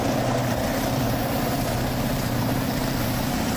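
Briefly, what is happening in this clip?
Diesel-electric freight locomotive engine running under power, a loud, steady low drone that holds evenly throughout.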